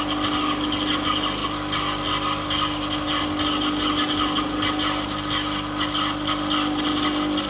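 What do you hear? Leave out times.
Lelit espresso machine's vibratory pump running with a steady hum while water rushes and hisses through it, pushing the descaling solution into the boiler.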